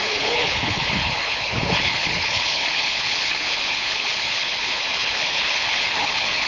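Steam locomotive venting steam with a steady, even hiss.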